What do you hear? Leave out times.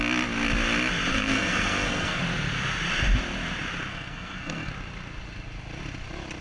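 Motocross dirt bike engine heard from the rider's helmet camera, revving up and dropping back again and again as the bike accelerates and slows around the track. Two sharp knocks stand out along the way.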